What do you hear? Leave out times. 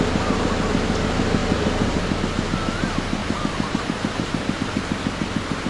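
A motor vehicle's engine running steadily with a fast, even low throb.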